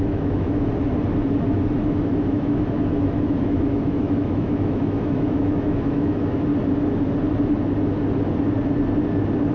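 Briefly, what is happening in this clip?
Daher TBM 960's PT6E turboprop engine and propeller running steadily at low taxi power, heard inside the cockpit as an even drone on one held note.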